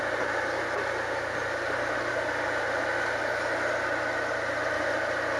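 Steady mechanical hum with an even hiss over it, like distant machinery running, and one short click about half a second in.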